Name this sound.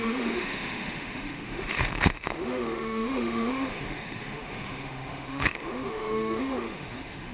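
jet ski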